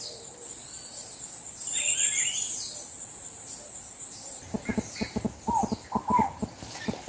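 Birds chirping in short falling notes over a steady high insect-like whine, then, about four and a half seconds in, a rapid run of short lower calls at about four a second. Near the end a louder, fuller noise comes in.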